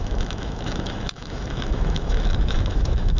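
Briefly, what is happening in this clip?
Open campfire of charcoal and wood crackling and popping in a ring of stones.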